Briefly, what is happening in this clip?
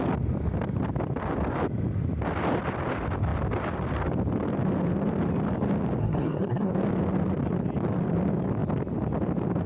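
Wind rushing over the microphone of a moving vehicle, with engine and road noise underneath.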